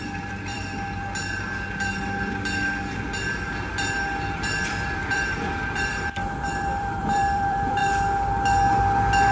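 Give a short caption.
Southern Pacific 3100, a GE U25B diesel locomotive, pulling a passenger train past, its engine rumble growing louder.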